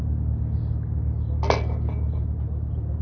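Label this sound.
golf putt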